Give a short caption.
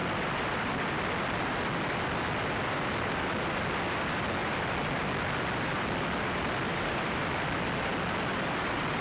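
Steady, even rushing noise of a small floatplane under way, with engine and airflow blended on an externally mounted camera and no distinct pitch or change.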